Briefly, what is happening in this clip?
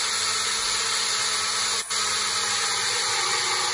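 Personal bullet-style blender motor running steadily while the cup is held pressed down on its base, puréeing cooked vegetables.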